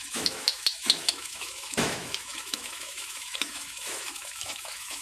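Silicone spatula stirring a thick, wet carrot-and-cornflour muscat mixture in a non-stick pan, a steady sticky squelching with a few sharp clicks about half a second in.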